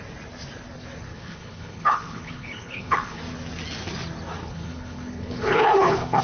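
Outdoor bush ambience with birds calling, two short sharp calls about a second apart, then a louder wavering animal call near the end.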